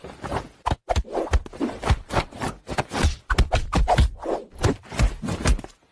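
A rapid, irregular run of soft slaps and thumps: a hand and a cat's paws batting at each other.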